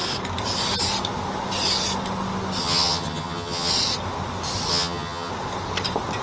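Aerosol can of black spray paint sprayed in short, quick bursts, about five of them roughly a second apart, ending about four and a half seconds in.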